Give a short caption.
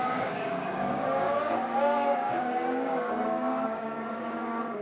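Several 2016 Formula 1 cars' 1.6-litre V6 turbo-hybrid engines running at once, their overlapping notes rising through the revs and dropping at each gear change.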